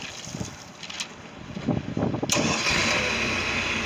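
MerCruiser 3.0L four-cylinder sterndrive engine running at idle on a flushing hose. For about a second it is quieter and uneven, with a few thumps and a sharp knock about halfway through, then it runs steady and louder again near the end.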